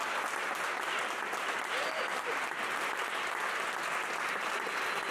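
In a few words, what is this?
applause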